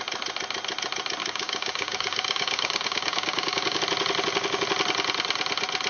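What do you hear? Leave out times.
Electric motor of a 1/10 scale Markie model engine driving its belt and moving works with a rapid, even mechanical clatter.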